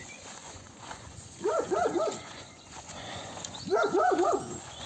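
A livestock guardian dog barking in two quick bursts of three or four barks, about two seconds apart. These are alarm barks at something unseen.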